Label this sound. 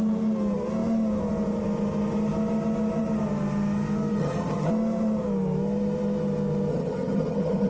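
drone motors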